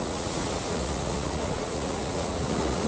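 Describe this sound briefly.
Steady wind buffeting the microphone over the rushing of water along a sailing yacht's hull while under way.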